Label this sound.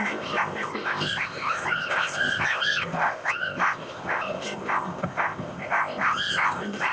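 dog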